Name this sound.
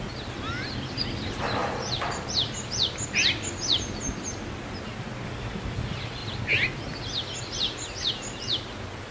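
bird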